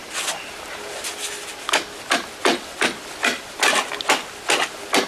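A long-handled ice chisel chopping into frozen creek ice with sharp, evenly spaced strikes, about two and a half a second, starting about two seconds in: cutting through the ice to get at an under-ice beaver trap.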